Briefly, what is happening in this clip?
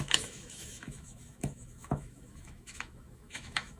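Oil pastel being rubbed across a kraft paper bag in short strokes, heard faintly with scattered small ticks and taps.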